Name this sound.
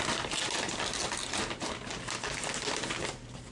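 plastic packaging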